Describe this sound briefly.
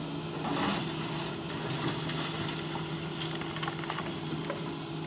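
Doosan crawler excavator's diesel engine running steadily while the bucket digs into gravel and sand.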